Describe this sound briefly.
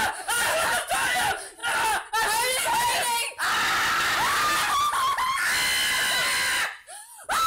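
Girls screaming in play, very loud: a string of short shrieks.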